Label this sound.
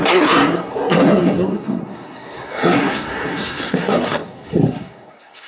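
car hood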